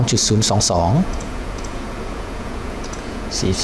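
A few faint computer mouse clicks and keyboard keystrokes as a number is entered into a spreadsheet, between spoken words.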